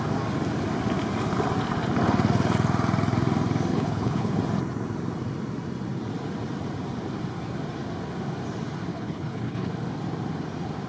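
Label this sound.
traffic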